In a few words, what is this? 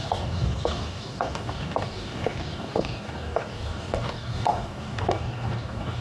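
footsteps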